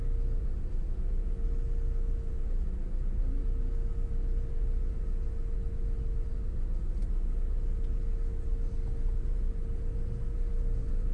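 City bus standing still in traffic, heard from the driver's cab: a steady low rumble with a constant hum above it.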